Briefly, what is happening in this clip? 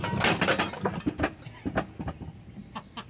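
A pickup's rear axle assembly with its differential and drum brakes coming down off a floor jack and wood blocks onto concrete.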